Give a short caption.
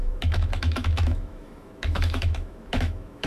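Typing on a computer keyboard.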